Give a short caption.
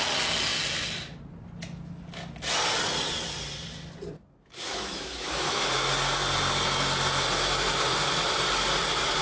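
Corded electric drill boring into brick with a masonry bit.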